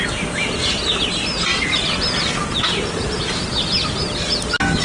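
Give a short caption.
Chickens clucking in a run of short calls.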